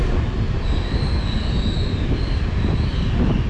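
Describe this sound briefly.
Steady rumble of a moving passenger train's wheels on the rails.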